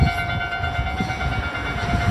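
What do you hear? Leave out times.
Japanese railway level-crossing warning bell starting up and ringing steadily and rapidly, sped up fourfold, with gusts of wind buffeting the microphone underneath.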